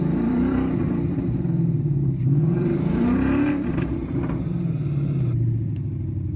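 Ford Mustang GT's 5.0-litre V8 with long-tube headers, revved in short throttle blips while parked, heard from inside the cabin. The engine pitch climbs and falls about twice, with another rev starting near the end, and the exhaust gives a little popping as the revs drop.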